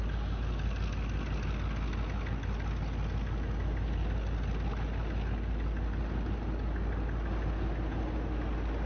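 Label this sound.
freight train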